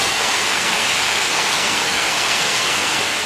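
A 73-foot waterfall running at full volume after heavy rain, a steady rushing of falling water that fades out near the end.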